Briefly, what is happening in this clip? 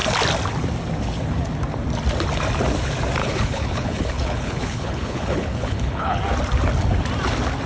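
Wind buffeting the microphone as a steady low rumble, with water sloshing and splashing as someone wades through shallow water.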